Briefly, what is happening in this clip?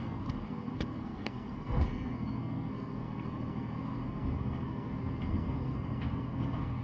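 Garbage truck engine running steadily as the truck moves off.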